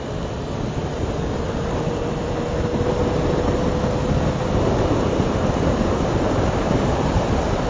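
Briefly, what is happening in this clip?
Motorcycle riding at speed, heard as heavy wind rush on the microphone mixed with engine and road noise, growing steadily louder.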